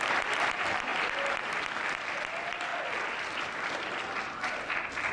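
Audience applause fading away, thinning to a few scattered single claps.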